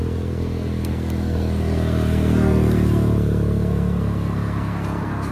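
A passing vehicle's engine: a steady low drone that grows louder to a peak about halfway through and then fades.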